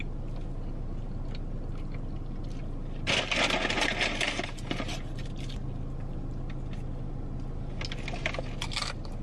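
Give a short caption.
Plastic fork scraping and scooping through food in a takeout bowl, with chewing and scattered clicks, over a steady low hum.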